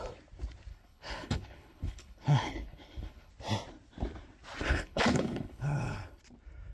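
Footsteps on a dirt trail and a man's breathing as he walks, with short breathy exhales, some voiced, about once a second.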